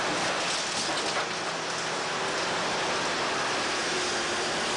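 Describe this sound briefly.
Liebherr R964 hydraulic excavator working demolition rubble.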